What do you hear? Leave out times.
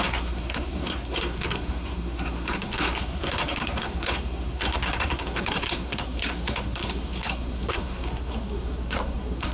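Sliced onions and garlic sautéing in oil in a frying pan: an irregular crackle of small pops.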